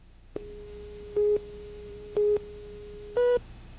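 Videotape countdown leader: a steady low tone with three short, louder beeps a second apart, the last one a little higher in pitch, after which the tone cuts off.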